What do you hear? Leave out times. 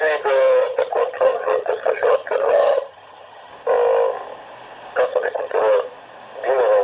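A man speaking over a telephone line, his voice thin with the low end cut away.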